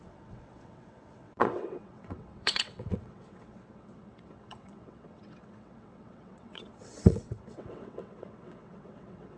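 A glass tumbler and a drink carton handled and set down on a kitchen countertop. There is a loud knock just under one and a half seconds in, a sharp glassy clink about a second later with a softer knock, and another hard knock about six and a half seconds in, followed by light handling noises.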